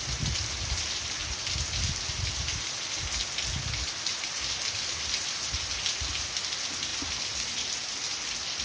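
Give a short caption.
Heavy tropical downpour: a steady, dense hiss of rain splashing onto a water-covered street and the roof.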